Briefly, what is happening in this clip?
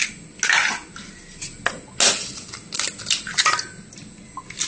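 Eggs cracked one after another with a wooden spatula and dropped into a stainless-steel mixer jar: a handful of short, sharp cracks and taps.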